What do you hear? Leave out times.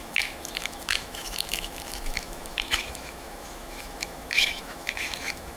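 Scattered small plastic clicks and crackles as a plastic squeeze bottle of yellow paint is handled and squeezed over a plastic tray, with a few sharper clicks among them.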